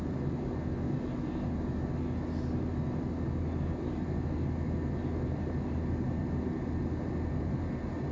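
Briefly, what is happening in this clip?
Steady cabin noise of an Airbus A321 airliner in flight: a constant low drone of engines and airflow with a steady hum, unchanging throughout.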